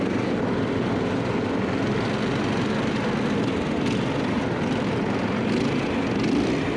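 The four small engines of a four-engine go-kart (848cc in all, one driving each wheel) running together as the kart drives across rough ground. It is a steady, dense engine drone with a few faint knocks.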